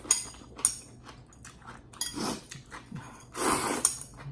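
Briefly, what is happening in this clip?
Metal chopsticks clicking and scraping against a ceramic bowl as pasta is scooped from it to the mouth, with many short clinks and a few longer slurps.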